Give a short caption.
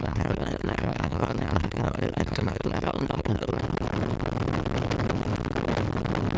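Cruiser motorcycle engine running at road speed, with wind buffeting on the microphone.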